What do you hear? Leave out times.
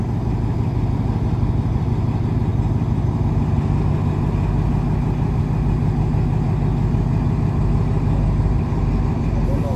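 Diesel locomotive engine running with a steady low drone while shunting passenger coaches.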